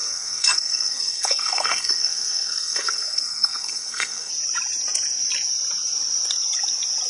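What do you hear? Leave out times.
A steady, high-pitched insect chorus chirring throughout.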